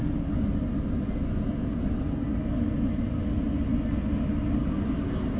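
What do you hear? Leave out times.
Steady low mechanical rumble at a constant level, with a few light clicks and clatters on top.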